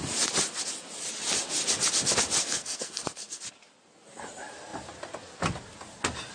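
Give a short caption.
Handling noise from a hand-held camera being carried.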